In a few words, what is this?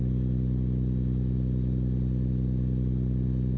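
truck engine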